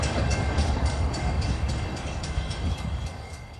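A receding TRE commuter train's low rumble, with a level crossing bell ringing about four strokes a second over it; both fade away near the end.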